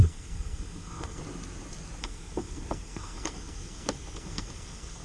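Small plastic clicks and taps from hands fitting a plastic switch-panel mount and its wiring to a Jeep's grab bar, with one dull low thump right at the start.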